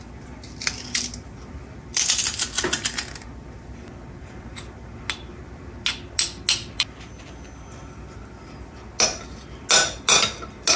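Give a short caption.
Metal spoon stirring a butter, garlic and herb mixture in a ceramic bowl, clinking sharply against the bowl many times at an uneven pace.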